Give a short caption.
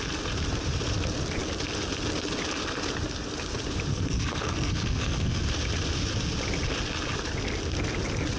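Mountain bike descending a dirt and gravel road: a steady rush of tyres crackling over the loose, muddy surface.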